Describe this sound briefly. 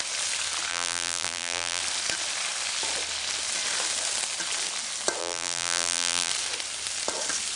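Small prawns sizzling as they fry in hot oil in a metal karahi, stirred with a metal spatula that scrapes and clicks against the pan.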